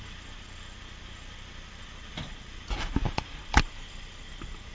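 Handling noise on the camera or its mount inside a vehicle cab: a scatter of sharp clicks and knocks a little past halfway, the loudest a single knock shortly after, over a faint steady hiss.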